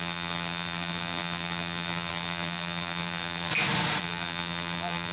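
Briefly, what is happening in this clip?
A wok of pork and chicken feet cooking in soy sauce: a steady hiss with a few sharp pops.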